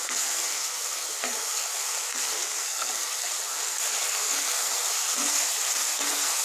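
Poppy-seed paste, onion and tomato sizzling in mustard oil in a nonstick pan while being stirred with a spatula, which scrapes and taps against the pan about once a second.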